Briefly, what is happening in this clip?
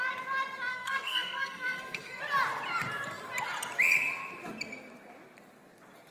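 Netball play on an indoor wooden court: players' short shouted calls and a ball bouncing and striking hands, echoing in a large hall.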